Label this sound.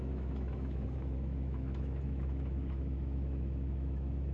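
excavator engine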